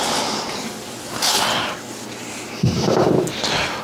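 Aerosol polish spray can hissing in short squirts onto a plastic vacuum cleaner housing, the longest about half a second in the middle. Near the end comes a louder cloth rubbing and handling noise as the polish is wiped over the plastic.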